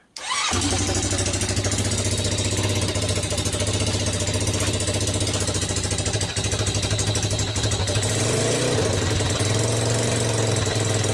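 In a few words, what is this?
ATV engine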